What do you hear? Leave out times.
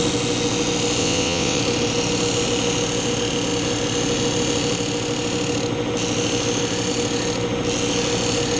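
Belt and disc combination sander running with a steady hum while a wooden board is pressed to the sanding disc in several passes, each adding a hiss of abrasive on wood.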